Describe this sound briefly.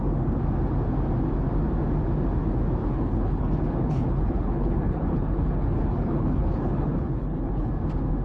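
Airliner cabin noise: a steady rumble of engines and airflow.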